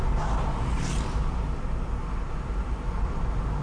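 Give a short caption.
Wind buffeting the microphone and tyre and road noise from a moving Rover 25 GTi, with a heavy low rumble.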